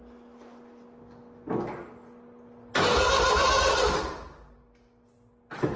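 Starter cranking the engine of a stretched Jeep CJ5 for about a second and a half, with a short burst before and another near the end. The engine turns over but never fires, because there is no ignition coil fitted and so no spark.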